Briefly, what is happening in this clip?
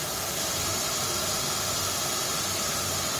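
Steady pink-noise test signal played through a JBL SRX loudspeaker system, used as the measurement signal for tuning the PA with Smaart.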